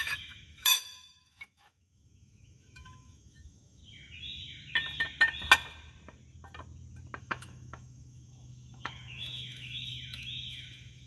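Sharp metal clinks and knocks as a steel parallel is tapped down in a machine vise and a cast-aluminium intake manifold is set onto it, the loudest clinks near the start and about five and a half seconds in. A bird sings short chirping phrases several times in the background.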